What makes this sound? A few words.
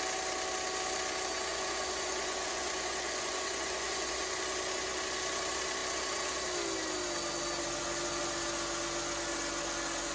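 car engine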